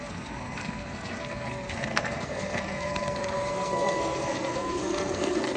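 Battery-electric mini skid-steer loader driving over soft, wet ground: a steady electric motor whine with a hum beneath it, growing louder towards the end.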